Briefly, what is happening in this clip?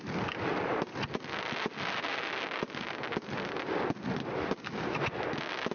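Fireworks bursting overhead in a dense, continuous barrage.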